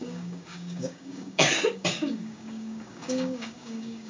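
Nylon-string classical guitar playing slow, single held notes of a D major scale, the pitch stepping upward note by note. A loud cough cuts in about one and a half seconds in.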